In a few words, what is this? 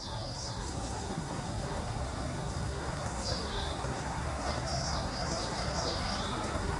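birds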